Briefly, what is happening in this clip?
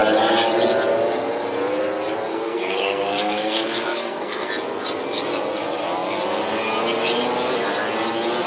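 Several MotoGP racing motorcycles' four-cylinder engines at full race speed, more than one bike heard at once with their pitch wavering up and down.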